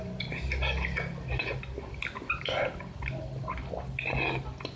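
A person chewing a mouthful of young-mango rujak close to the microphone, with a run of small wet clicks and smacks. A louder mouth or spoon sound comes near the end.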